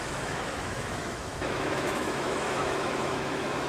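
Street noise with a vehicle engine running. About one and a half seconds in it becomes a louder, steadier engine hum.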